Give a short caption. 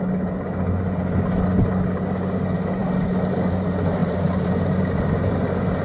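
Kubota DC-70 Plus rice combine harvester running steadily while harvesting.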